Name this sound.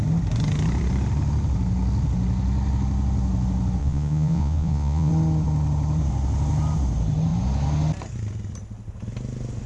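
ATV engine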